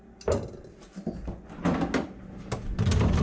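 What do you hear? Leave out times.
Kitchen prep handling sounds: a frying pan and utensils knocking and clattering, plastic food packaging crinkling, and items set down on a plastic cutting board.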